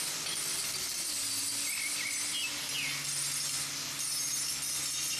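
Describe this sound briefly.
Electric angle grinder grinding a steel pipe in uneven passes, a hissing scrape of disc on metal that swells and eases.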